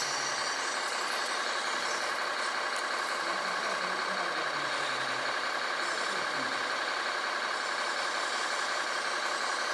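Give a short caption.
Radio-controlled Caterpillar model excavator working, a steady mechanical whine from its drive as it digs and swings.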